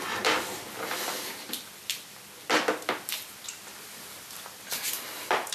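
Power adapter and its cable being picked up off a desk, knocking and dragging on the tabletop: a string of sharp clacks, the loudest about half a second in, a quick cluster about two and a half seconds in and another near five and a half seconds in.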